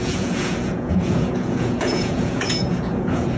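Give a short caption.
Ultrasound machine in use.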